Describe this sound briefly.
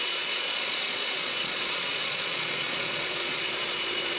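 Electric hand mixer whipping cream in a plastic jug: a steady motor hum with a steady whine, running at an even speed throughout.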